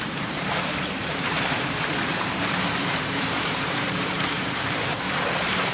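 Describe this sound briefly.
Motor boat under way: its engine running with a steady low hum, under the rush of water and wake along the hull and wind buffeting the microphone.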